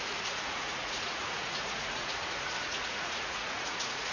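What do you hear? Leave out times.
Steady rain, an even, dense hiss of falling drops.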